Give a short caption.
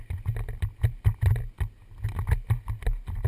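Helmet-camera microphone picking up the low thuds and rumble of a downhill mountain bike on the move, with wind on the microphone.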